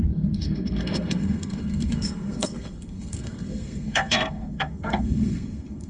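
Light metal clinks and rattles as a bolt is handled by hand, with a louder run of clinks about two-thirds of the way through.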